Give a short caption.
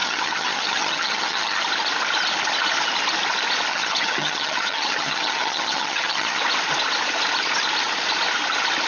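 Shallow stream running steadily over rocks, with a few brief sharp knocks and splashes as someone wades and moves wooden poles.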